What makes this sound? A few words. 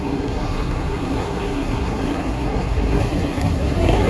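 bus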